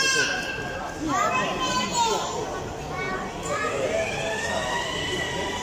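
Children's high-pitched voices calling and squealing in a large hall, ending in one long drawn-out call that rises and falls.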